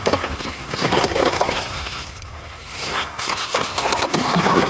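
Hand-cranked ice auger boring through lake ice: its blades cut with a dense, uneven scraping and crunching of ice chips, easing off briefly around the middle.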